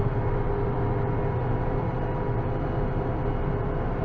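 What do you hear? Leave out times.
Kubota M7060 tractor's four-cylinder diesel engine running steadily at working speed while spreading fertiliser, heard from inside the cab, with a constant hum and a few steady whining tones.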